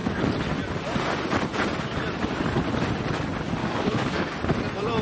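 Strong storm wind gusting and buffeting the microphone, a loud steady rumble that rises and falls.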